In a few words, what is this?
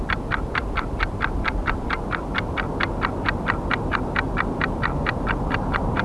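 ticking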